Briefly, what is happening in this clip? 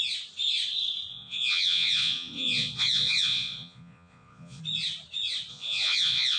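Rose-ringed parakeet (Indian ringneck) chirping and squawking: quick runs of sharp, high notes in several bursts with short pauses between them.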